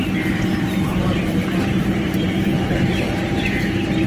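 ICF-built EMU local train standing still, its electrical equipment giving a steady low hum.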